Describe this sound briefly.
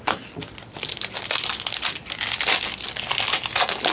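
Panini Select trading-card pack's foil wrapper being torn open and crinkled in the hands.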